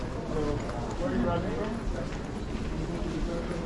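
Indistinct voices of people talking in a large airport hall, over a steady low hum, with footsteps as people walk through.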